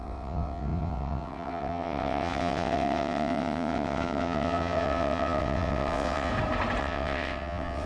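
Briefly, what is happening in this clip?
WAG-9H electric locomotive running light past at close range.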